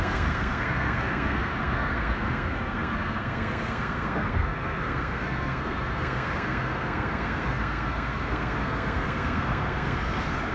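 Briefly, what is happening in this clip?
Steady road noise inside a moving car's cabin: tyre rumble and the engine running at cruising speed, with the sound of surrounding traffic.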